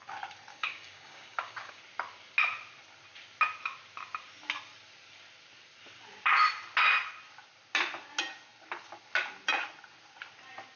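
Wooden spatula stirring sliced shallots in a frying pan: irregular knocks and scrapes against the pan, the loudest pair about six seconds in.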